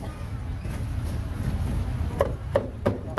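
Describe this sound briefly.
Meat cleaver chopping through grilled pork ribs on a round wooden chopping block.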